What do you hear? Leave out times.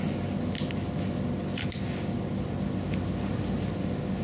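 Light metallic clicks from the bolt action of a 1:3.5 scale miniature Mauser 98k carbine being worked by hand: a few small clicks.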